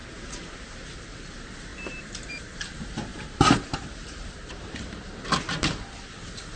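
Drinks vending machine dispensing a hot can: two short beeps after the button press, then the can drops into the dispensing bin with one loud clunk a little under three and a half seconds in. A few smaller knocks follow as the bin's flap is pushed open and the can is taken out.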